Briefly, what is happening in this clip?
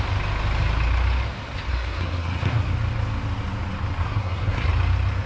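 MTZ-82 tractor's four-cylinder diesel engine running steadily, a deep rumble whose note shifts now and then.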